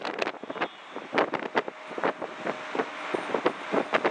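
Wind buffeting the microphone in irregular gusts, over a faint steady whine from the Airbus A330's jet engines as it taxis.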